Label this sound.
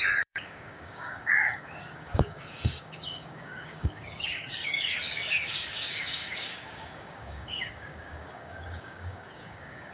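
bird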